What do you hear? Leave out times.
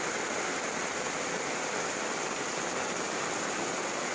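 Heavy tropical rain pouring steadily onto tiled roofs, foliage and ground.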